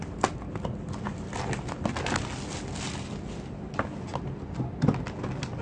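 Plastic shrink-wrap crinkling and tearing as it is peeled off a cardboard trading-card booster box, with scattered sharp crackles and rustles.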